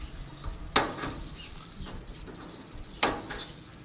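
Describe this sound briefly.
Tin snips cutting strands of chicken wire.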